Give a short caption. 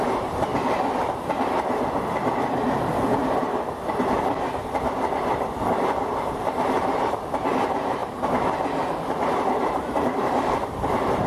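Long passenger train hauled by an electric locomotive running through a station at speed: a steady rumble and clatter of coaches over the rails.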